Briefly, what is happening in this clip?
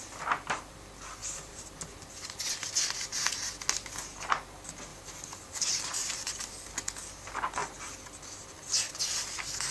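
Paper pages of a comic book turned by hand: intermittent swishing and rustling of the pages, with a few sharp clicks.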